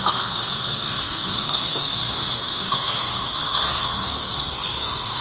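Dental ultrasonic scaler running on the lower teeth, with its water spray and the suction tube in the mouth: a steady high hiss and whine as it clears tartar.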